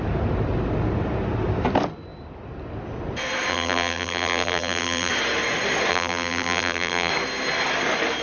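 A Dyson cordless stick vacuum running steadily with a high whine, starting about three and a half seconds in. Before it, a loud low rushing noise lasts about two seconds and cuts off abruptly.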